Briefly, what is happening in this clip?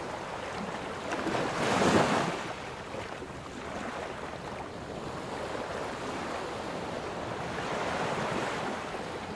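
Ocean surf washing onto a beach.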